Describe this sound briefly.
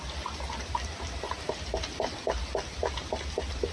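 Fox lapping egg from a saucer.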